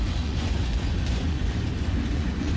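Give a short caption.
Cars of a Union Pacific manifest freight train rolling past.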